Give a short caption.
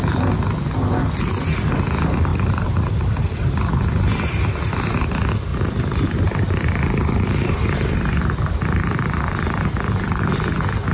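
Domestic cat purring low and steady while its head and chin are stroked, a contented purr.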